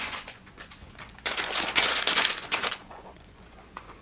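Plastic lure packaging crinkling and crackling as it is picked up and handled, loudest for about a second and a half in the middle, with a few light clicks and rustles around it.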